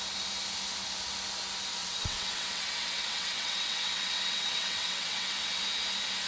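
Steady background hiss with a low electrical hum and a faint high whine, room tone with no clear single source. There is one sharp click about two seconds in.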